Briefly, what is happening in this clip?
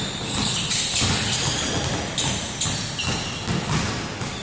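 Many basketballs dribbled at once on a gym court, an irregular patter of bounces echoing in a large hall, with short high sneaker squeaks now and then.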